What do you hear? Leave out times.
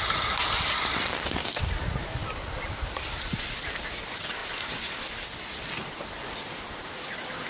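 Insects trilling steadily at a high pitch.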